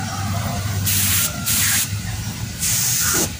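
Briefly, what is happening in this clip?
Compressed air hissing from an air blow gun in short bursts, about eight of them, as it blows dust off a carved bamboo panel.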